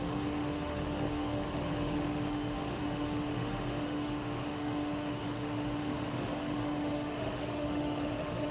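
Steady hum of casino slot machines and air handling: a constant low tone over an even background hiss, with no clear events.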